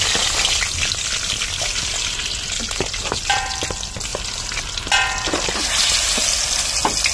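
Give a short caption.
Fish steaks deep-frying in hot oil in an iron kadai: a steady sizzle with scattered small crackles and pops.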